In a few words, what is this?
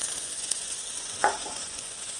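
waffle maker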